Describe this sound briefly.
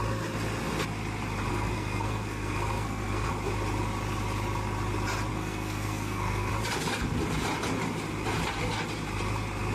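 Steady heavy diesel engine running sound, an engine sound track accompanying toy loader play rather than a real machine.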